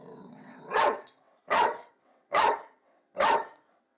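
Seven-month-old boxer puppy barking four times in an even rhythm, about a bark every second, after a quieter low grumble. These are excited play barks from a play bow.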